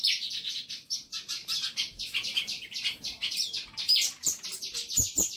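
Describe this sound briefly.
A flock of small caged songbirds in an aviary chirping and twittering together, a dense, unbroken chorus of rapid high chirps.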